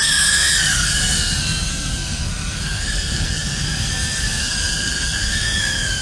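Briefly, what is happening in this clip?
Tank95-HD 2-inch FPV quadcopter's brushless motors and propellers whining steadily, the pitch wavering up and down with throttle.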